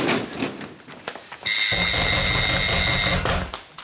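A sharp bang right at the start, then an electric doorbell buzzer rings once, steadily for nearly two seconds, and cuts off. The ring means someone is at the front door.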